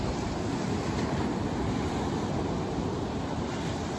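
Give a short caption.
Sea surf breaking and washing up the beach, with wind buffeting the microphone.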